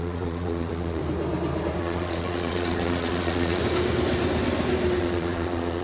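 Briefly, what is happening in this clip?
Railroad maintenance-of-way equipment approaching and passing on the track, over a steady low hum.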